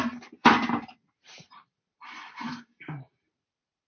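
Glassware and liquid being handled: two loud knocks near the start, then several softer knocks and clinks.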